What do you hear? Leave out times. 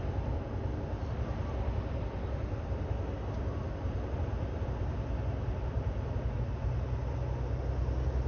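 Semi-truck's diesel engine and tyre noise heard from inside the cab while cruising on the highway.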